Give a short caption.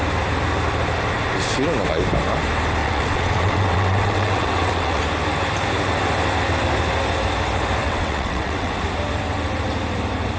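A train standing at the platform, running with a steady low hum and rumble.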